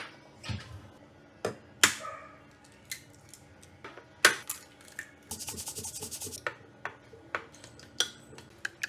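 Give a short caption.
Kitchen prep sounds: a kitchen knife chopping green onions on a wooden cutting board in runs of quick, even strokes, among knocks and clinks of the board and dishes being handled.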